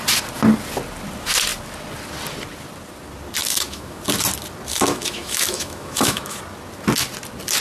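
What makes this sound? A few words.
pastry crust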